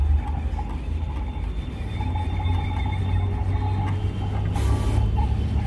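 SkyCut vinyl cutting plotter contour-cutting a sheet of printed vinyl stickers: its carriage and roller motors run with a steady low hum and faint whining tones as the cutting head moves. A brief hiss comes about five seconds in.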